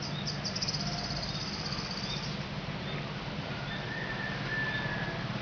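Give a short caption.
A bird trilling in the background.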